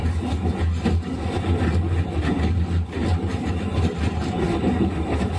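Sapporo City Tram M100-class streetcar heard from inside the car: a steady low hum with rumbling noise from the tram under way.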